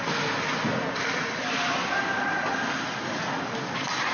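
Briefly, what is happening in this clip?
Ice hockey game in play on an indoor rink: a steady rushing noise of skates on the ice and the arena, broken by a few sharp clacks of sticks and puck.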